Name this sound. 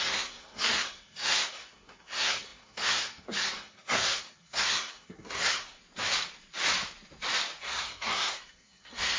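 footsteps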